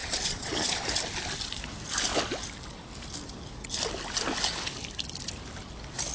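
A hooked pike thrashing at the surface of the lake while a landing net is pushed into the water under it: about five irregular splashes and sloshes of water.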